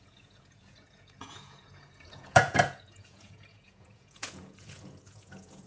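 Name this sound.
sink water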